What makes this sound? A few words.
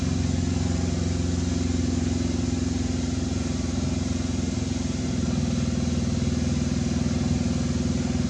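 engine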